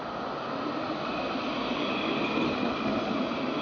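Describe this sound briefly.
Alstom Citadis tram running up to a stop on its rails, growing steadily louder as it comes close.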